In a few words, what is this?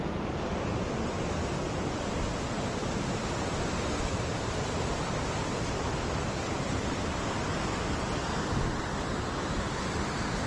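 river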